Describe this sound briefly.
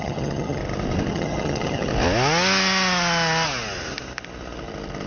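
Two-stroke chainsaw revved up and held at full throttle, cutting wood, its pitch dipping briefly several times.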